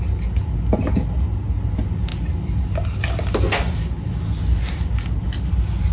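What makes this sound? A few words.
wood handling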